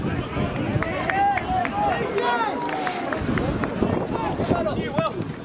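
Footballers shouting to each other across the pitch during play: several men's voices in short, overlapping calls, none of them clear words.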